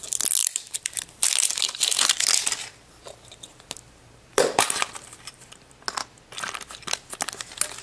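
A plastic surprise ball being opened by hand: its sticker seal torn off with ripping and crunching sounds, then one sharp snap about halfway through, the loudest sound, as the plastic halves come apart. Near the end comes the crinkling of the paper flyer and wrapping from inside.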